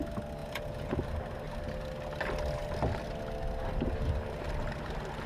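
Charter fishing boat's engine idling with a low rumble, a steady mid-pitched hum over it that stops near the end, and a few light knocks of gear against the boat.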